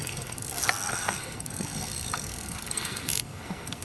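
Spinning reel being cranked to retrieve line, a faint mechanical whir with small ticks from the gears, over a steady low hum.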